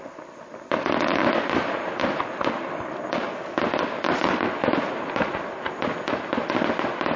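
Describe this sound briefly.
Aerial fireworks display.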